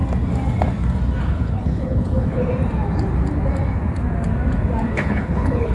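A cat lapping milk from a small carton: soft, quick licking clicks over a low steady background hum.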